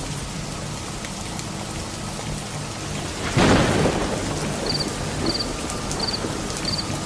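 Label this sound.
thunderstorm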